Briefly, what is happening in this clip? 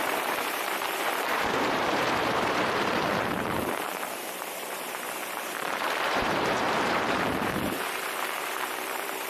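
Paramotor's Vittorazi Moster 185 single-cylinder two-stroke engine and propeller running at a steady cruise in flight.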